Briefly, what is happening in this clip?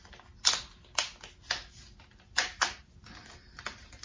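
Cosmetics packaging being opened to get at a lip liner pencil: faint, short clicks and crinkles at irregular intervals, about eight in all.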